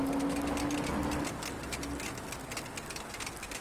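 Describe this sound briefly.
Hotteok batter frying in oil on a flat steel griddle, a steady sizzle, with street-stall noise and a low hum under it.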